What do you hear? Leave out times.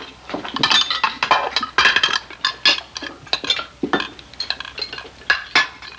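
Cutlery and china dishes clinking and clattering at a dinner table, many small, irregular clinks in quick succession, some with a brief ring.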